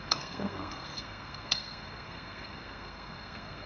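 Metal spoons clinking against ceramic bowls: a few light clicks in the first two seconds, then quieter.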